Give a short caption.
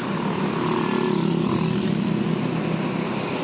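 An engine running with a steady low hum over a rushing noise, growing gradually louder.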